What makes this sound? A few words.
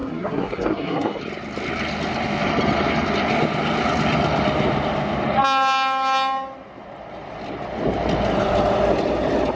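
freight train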